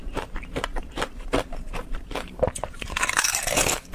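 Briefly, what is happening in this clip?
Thin ice being bitten and chewed close to a clip-on microphone: continuous dense crunching and crackling.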